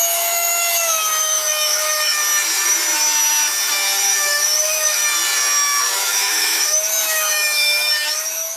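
Table-mounted router spinning a round-over bit and cutting the corners of a square wooden strip as it is fed along the fence: a steady high whine with the hiss of wood being cut. The whine dips slightly in pitch through the middle and rises again, then the sound cuts off abruptly near the end.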